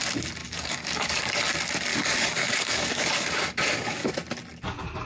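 Plastic packaging being torn open and crinkled as clothing is pulled out. The rustling goes on for about four and a half seconds, with a couple of sharp clicks near its end.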